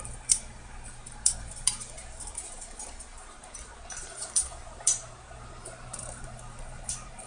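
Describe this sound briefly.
Small metal hand tools clicking and tapping against a Poljot alarm watch movement during precision assembly.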